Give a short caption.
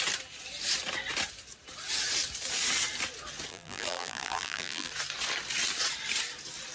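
Irregular strokes of a knife cutting and scraping old dry sheaths off banana plant stems, with crisp cuts and rustles of fibrous leaf material. Chickens are calling in the background.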